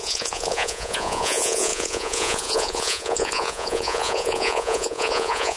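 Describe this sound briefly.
Close-miked eating sounds of black bean sauce noodles being slurped and chewed, mouthful after mouthful, as a dense run of wet clicks.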